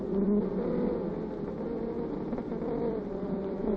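A colony of honeybees buzzing together in the hive: a steady low hum whose pitch wavers slightly.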